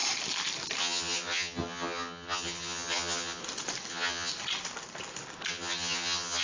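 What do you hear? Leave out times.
Close-miked eating and drinking mouth sounds.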